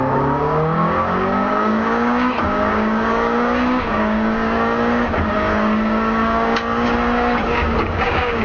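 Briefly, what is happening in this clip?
In-cabin sound of a BMW M3 E30 Group A rally car's four-cylinder engine, loud throughout.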